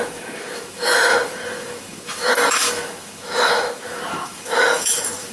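A person's short, breathy breaths about once a second, with a few sharp clicks and taps of small objects being handled.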